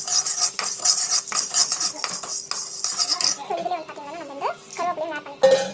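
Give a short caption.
A steel spatula scrapes and stirs split lentils and curry leaves roasting in a metal pan, with repeated scraping strokes and the grains rattling and hissing against the metal.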